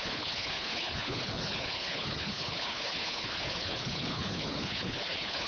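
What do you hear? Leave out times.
Steady, even rush of the Vauchara waterfall, water pouring down without a break.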